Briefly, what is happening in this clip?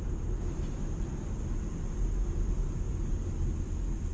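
Toyota Camry Hybrid on the move: a steady low rumble of road and drivetrain noise.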